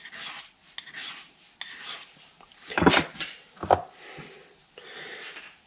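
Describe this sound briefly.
Hand file working a small metal key, short scraping strokes one after another, broken by a few sharper taps. The key is being filed down to fit a lathe change gear's keyway snugly, since it was too tight.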